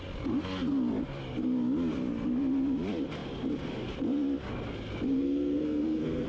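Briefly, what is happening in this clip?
Dirt bike engine being ridden off-road, revving up and down again and again as the throttle is worked.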